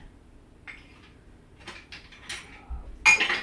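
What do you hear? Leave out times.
Tableware handling: plates and utensils knocked and set down.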